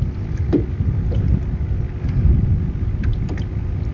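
Steady low rumble around a small fishing boat on open water, with a faint steady hum and a few light ticks.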